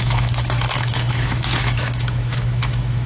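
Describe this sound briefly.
Baseball cards and wax-paper pack wrapper being handled.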